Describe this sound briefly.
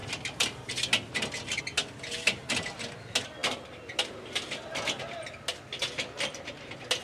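Metal spatula and tongs clanking and scraping against a wok as chowmein noodles are stir-fried and tossed.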